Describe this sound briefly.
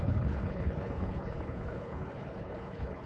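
Scania R124 truck's diesel engine idling steadily.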